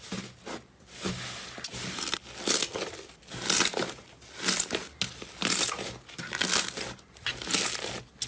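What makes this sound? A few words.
slime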